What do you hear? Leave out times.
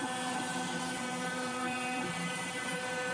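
CNC router spindle running at about 20,000 rpm with a steady high whine while a 2 mm diamond-cut carbide end mill cuts 2 mm FR4 glass-fibre board.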